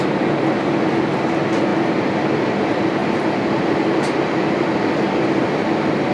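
Steady cabin noise of a Boeing 787-8 airliner in cruise: an even rush of airflow and engine noise from its Rolls-Royce Trent 1000 engines, with a steady low hum underneath.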